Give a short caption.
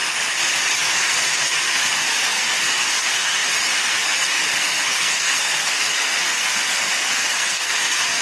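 Steady rain falling, an even hiss.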